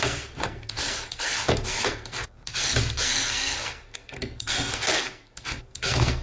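Cordless drill-driver running in several short bursts as it drives screws into a DeLonghi Dedica espresso machine's housing, with sharp clicks between the runs.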